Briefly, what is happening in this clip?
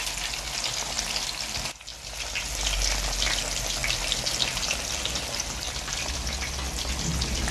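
Shrimp lollipops deep-frying in hot oil in a wok: a steady, dense crackle and sizzle of bubbling oil.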